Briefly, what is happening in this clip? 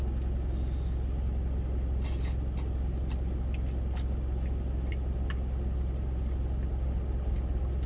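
Idling truck engine, a steady low rumble heard inside the cab. A spoon clicks against a stainless steel food container now and then.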